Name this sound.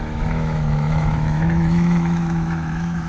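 model airplane engine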